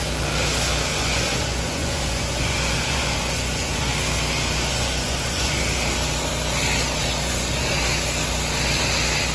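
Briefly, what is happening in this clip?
Pressure washer running steadily, its water jet hissing against the stonework, the spray noise swelling and fading in patches as the wand moves over the surface.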